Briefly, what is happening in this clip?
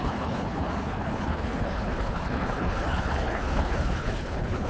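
City street traffic: a steady low rumble of passing vehicles.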